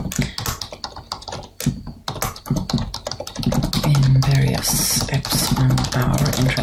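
Typing on a computer keyboard: a quick, irregular run of key clicks, with a quiet voice under it in the second half.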